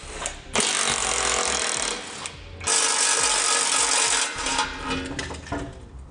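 Cordless power tool with a 15 mm socket running in bursts as it backs out the bolts that hold a Jeep Wrangler's front skid plate. There are two longer runs of about a second each, then a few short blips.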